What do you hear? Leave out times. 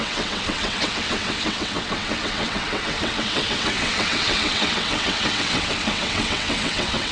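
LMS Ivatt Class 2MT 2-6-0 steam locomotive approaching and running past with a train of coaches, with a steady hiss of steam and a fast, even rhythm.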